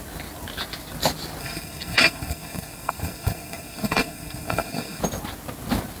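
Two small dogs play-fighting: faint scuffling with a few short sharp clicks, the loudest about one and a half seconds in and another about three and a half seconds in.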